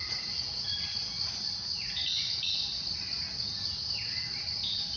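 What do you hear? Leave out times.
Steady, high-pitched drone of insects, with birds chirping briefly now and then over it.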